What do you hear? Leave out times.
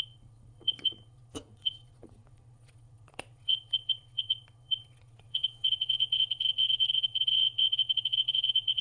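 Radiation survey meter's audio clicks counting beta and gamma from uranium ore through the probe's cover.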